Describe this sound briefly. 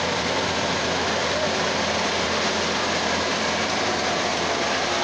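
Metal World rice combine harvester's engine running steadily under load as the machine cuts and takes in standing rice.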